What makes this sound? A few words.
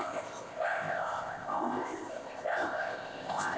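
dog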